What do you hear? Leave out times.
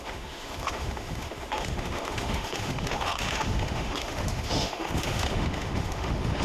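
Mountain bike riding down a dirt singletrack: tyres running over dirt and stones.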